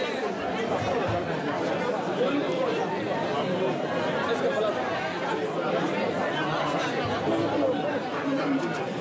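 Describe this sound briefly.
Chatter of many people talking at once in a room, a steady hubbub of overlapping voices.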